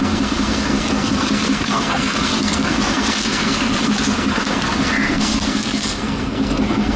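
A steady low motor-like hum, with light splashes and rustles of men wading in shallow muddy water and handling a fishing net.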